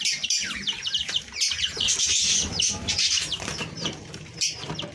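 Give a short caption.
Caged small pet birds, zebra finches and lovebirds, chirping and chattering continuously in high, rapid calls.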